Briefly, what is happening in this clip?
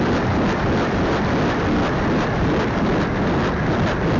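RC trainer airplane's motor and propeller running in flight, picked up by a cheap keychain camera mounted on the cowl, with heavy wind buffeting the microphone. The result is a loud, steady rushing roar with no clear engine note.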